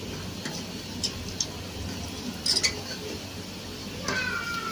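Peyaju fritters sizzling as they deep-fry in hot oil in a steel pot, with light clicks of a fork against the pot as they are turned. Near the end a steady high whistle-like tone begins.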